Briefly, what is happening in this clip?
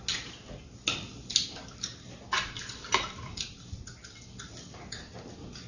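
Close-up eating mouth sounds from people eating a seafood boil.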